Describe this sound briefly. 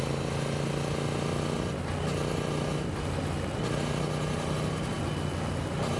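Triumph Speed Twin 900's parallel-twin engine running under way. Its note climbs as the bike accelerates and drops back with each gear change, several times over.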